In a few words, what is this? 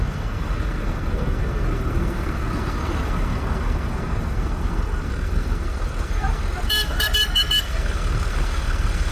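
tractor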